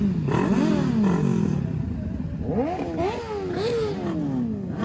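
Several sport motorcycle engines revved while standing, their throttle blips overlapping so the pitch keeps rising and falling, with a cluster of quick revs about three seconds in.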